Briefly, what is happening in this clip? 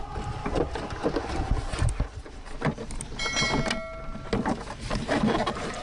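Air filter housing of a Toyota Alphard being handled by hand.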